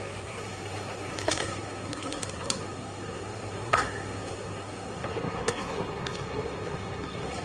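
Potato pieces boiling in water in a stainless-steel saucepan, a steady bubbling over a low hum. A metal ladle clinks against the pot three times, the loudest and most ringing about three and a half seconds in.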